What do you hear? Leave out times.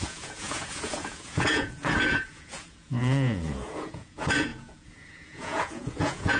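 Hands unwrapping a small cardboard box from bubble wrap and packing tape.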